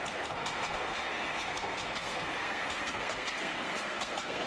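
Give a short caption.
A pair of steam locomotives, LMS Black Five 45231 and LNER K1 62005, passing at speed with a train of coaches.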